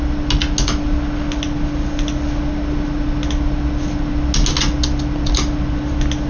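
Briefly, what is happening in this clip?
Scattered clicks of a computer mouse and keyboard, irregular and now and then in quick little clusters, over a steady hum.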